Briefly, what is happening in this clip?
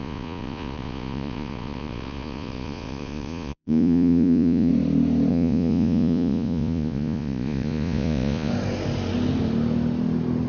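Large diesel coach engines running, with a steady low drone.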